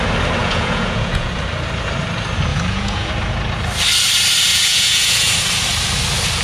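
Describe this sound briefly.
Log truck loaded with acacia wood, its diesel engine running low and steady.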